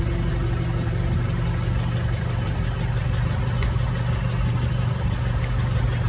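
Car engine running at low, steady revs, a constant low hum heard from inside the cabin.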